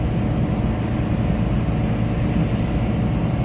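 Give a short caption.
Car engine and tyre noise heard from inside the cabin while driving at a steady speed, broken by two very short gaps of silence.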